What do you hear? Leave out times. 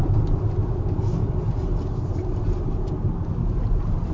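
Inside the cabin of a 2015 Hyundai Sonata being driven on a racetrack.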